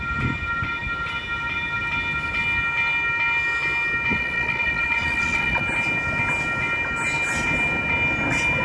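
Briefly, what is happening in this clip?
Level crossing warning bell ringing steadily while the barriers are down, over a low rumble.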